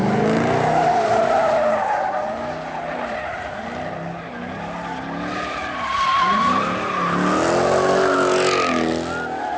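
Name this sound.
car burnout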